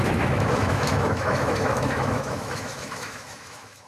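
Hiss and crackle with a low hum at the close of a hip-hop track, fading out steadily to near silence by the end.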